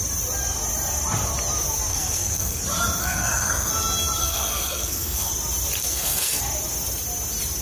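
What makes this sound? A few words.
rooster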